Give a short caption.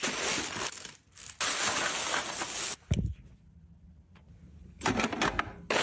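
Plastic snack packaging, potato chip bags, crinkling and rustling as they are handled.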